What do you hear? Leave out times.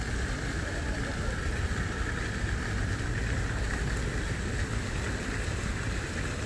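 Steady outdoor ambience: an even hiss with a constant high-pitched drone over a low rumble, unchanging throughout.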